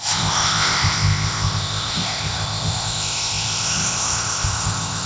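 Battery-powered grass trimmer (a Makita replica) running steadily, its small spinning cutter head whirring as it cuts through tough low weeds. The sound cuts out for a split second just after the start, then carries on unchanged.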